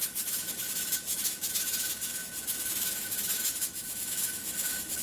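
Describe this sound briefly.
Pressure canner holding 10 pounds of pressure: the weighted jiggler regulator rattles on its vent while steam hisses out steadily, with a thin steady high tone underneath.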